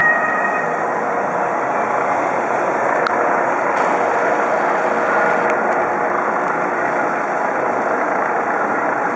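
Convoy of police vans driving past: steady engine and tyre noise, with a siren fading out about half a second in.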